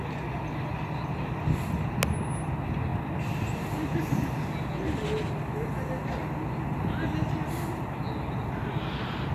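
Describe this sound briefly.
Tour bus engine running close by with a steady low hum as the bus moves into a parking spot.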